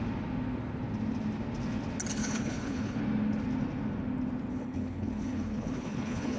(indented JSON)
{
  "title": "Teufelsberg, improvisational session in the sphere 1",
  "date": "2010-02-04 13:29:00",
  "description": "open improvisation session at Teufelsberg on a fine winter day with Patrick, Natasha, Dusan, Luisa and John",
  "latitude": "52.50",
  "longitude": "13.24",
  "altitude": "113",
  "timezone": "Europe/Tallinn"
}